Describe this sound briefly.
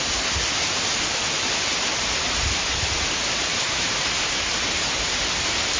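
Heavy downpour of rain and hail.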